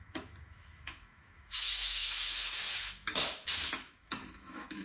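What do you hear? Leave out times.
Pneumatic rivet squeezer setting rivets in an aluminum wing spar: light clicks and taps as it is worked.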